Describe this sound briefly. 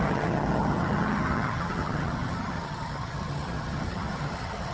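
Road traffic: a few vehicles passing one after another, each a rush of engine and tyre noise that swells and fades, over a steady low rumble.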